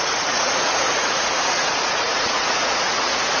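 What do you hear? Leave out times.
A steady, high-pitched chorus of insects.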